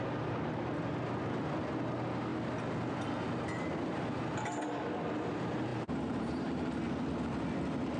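Loud, steady engine noise from pulling vehicles in the arena, with a brief dropout about six seconds in.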